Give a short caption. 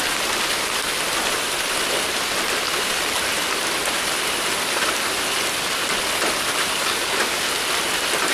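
Steady rain falling, an even hiss with scattered drop taps.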